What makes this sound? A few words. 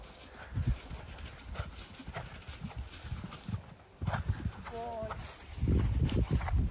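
horse hooves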